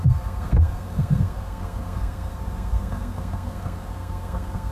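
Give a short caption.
Steady low electrical hum of the recording setup.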